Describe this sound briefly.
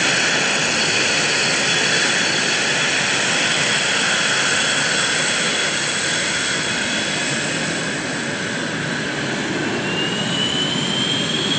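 CF-18 Hornet's twin turbofan engines running as the jet taxis: a steady jet rush with high whining tones.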